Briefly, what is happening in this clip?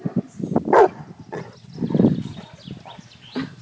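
A dog barking.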